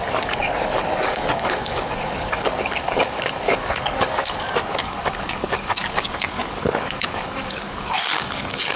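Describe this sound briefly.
Close-miked chewing of crisp fresh raw vegetables: a run of sharp crunches and wet chewing.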